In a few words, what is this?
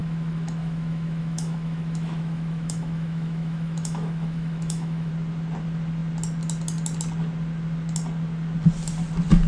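computer mouse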